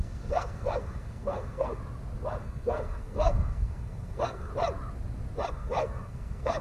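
A dog barking repeatedly, about a dozen short barks, many of them in quick pairs, over a low rumble.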